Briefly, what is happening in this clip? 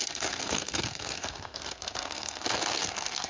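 Crinkling and tearing of a plastic snack wrapper and its foil inner wrap as hands handle the pack, open it and pull the foil back from a plastic tray. It comes in three spells with short quiet pauses between them.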